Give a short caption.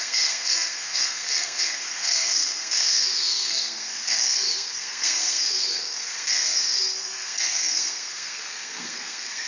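Angle grinder grinding steel sheet: a loud high whine whose pitch dips each time the disc bites into the metal.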